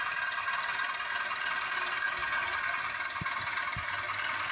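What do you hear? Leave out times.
H0-scale model of a ČD class 751 diesel locomotive, its sound decoder playing a steady diesel engine sound through a small onboard speaker while the model runs slowly. The sound is thin, with little low end.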